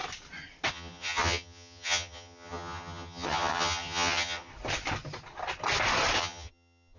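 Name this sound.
footsteps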